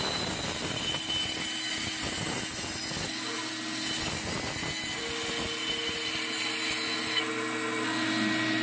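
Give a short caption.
Bandsaw running and cutting around the edge of a wooden bowl blank as the blank turns on a circle-cutting jig's pivot pin.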